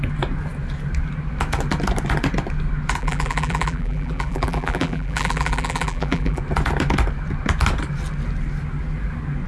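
Typing on a computer keyboard: rapid key clicks in several short bursts while a web search is entered.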